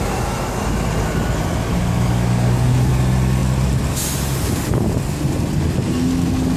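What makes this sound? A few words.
truck engine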